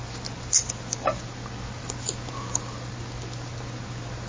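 Masking tape being handled and pressed onto a vinyl rocker graphic on a car door: about four faint, short ticks and crackles in the first three seconds, otherwise near silence.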